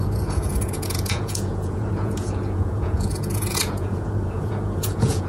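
Scissors cutting small pieces of fabric: a handful of short, quiet snips at irregular intervals, over a faint steady low hum.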